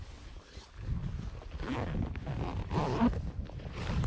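Long dry grass rustling and swishing against clothing and the camera as a person crawls through it, in uneven swishes that grow louder about a second in.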